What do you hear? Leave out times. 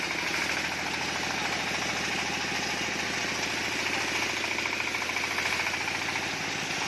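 Single-cylinder diesel engine of a công nông farm cart running steadily as the cart works through mud.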